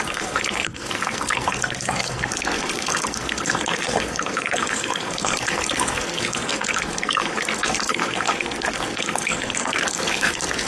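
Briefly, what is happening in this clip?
Water trickling and bubbling steadily in a birdbath fountain, with a chickadee splashing as it bathes.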